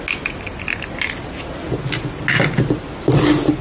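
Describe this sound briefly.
Hard plastic clicks and taps as small princess dolls' clip-on plastic dresses are pulled off and the dolls are handled and set down on a table.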